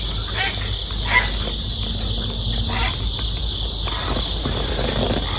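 Insects chirping steadily in a fast, even pulse, with a few faint, distant bird calls; one sounded like a crane flying over.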